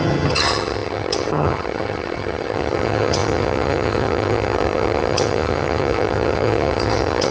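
Metal spoon clinking sharply twice against the dish, about a second and a second in, as stuffing is spooned onto a roti, then quieter spreading over a steady room hum.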